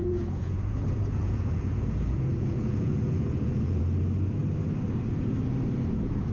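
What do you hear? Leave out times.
Heard from inside a VW 17.230 EOD bus on the move: its MWM 6.12 TCE six-cylinder turbodiesel runs under way with road and body noise.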